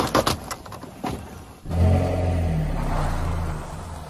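Aluminium drink cans crunching one after another under a car tyre, the crunches thinning out within the first second or so. About two seconds in, a car engine takes over, running steadily at low revs, and fades away near the end.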